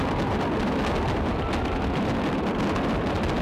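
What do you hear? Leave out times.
Fireworks display going off as a loud, dense, continuous crackle, broken by two brief cuts.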